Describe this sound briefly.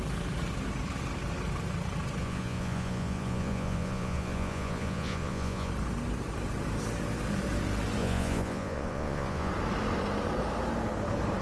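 Motorcycle engine running at low speed through slow traffic, its pitch rising and falling now and then with the throttle, over a steady hiss of tyres on wet road and the surrounding traffic.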